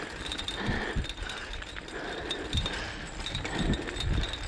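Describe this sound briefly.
Travel noise from moving fast down a gravel, leaf-strewn trail behind a running dog: a steady rough rumble broken by irregular heavy thumps.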